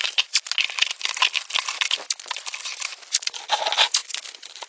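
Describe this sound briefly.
Blue painter's tape being pulled off the roll, torn into strips and pressed onto plastic bowls.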